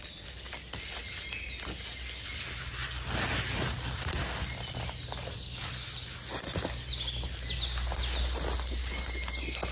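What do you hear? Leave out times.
Wild garlic (ramsons) stems snapping and leaves rustling as they are picked by hand.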